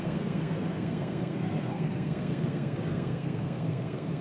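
Busy street-market ambience: a steady mix of passing motorcycle and scooter engines with an indistinct hubbub of voices.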